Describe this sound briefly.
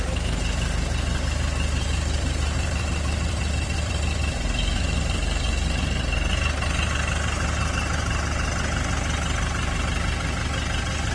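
Heavy engine running steadily, with a steady high whine over its low rumble.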